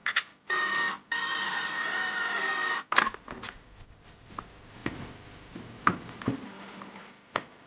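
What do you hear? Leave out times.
Clicks, taps and knocks of small plastic and metal RC truck parts being handled and fitted together during hand assembly.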